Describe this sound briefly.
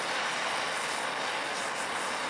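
Handheld propane torch flame burning with a loud, steady rushing hiss as it is played over painted sheet metal to blister the paint.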